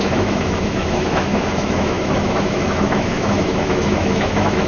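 Steady low background noise with a faint hum: kitchen room tone, with a few faint soft ticks.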